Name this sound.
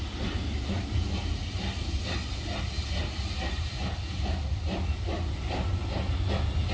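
steam locomotive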